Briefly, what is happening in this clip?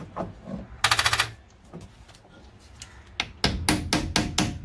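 Force Traveller van's diesel engine being cold-started on starting fluid after standing for a long time: a few clicks and short bursts.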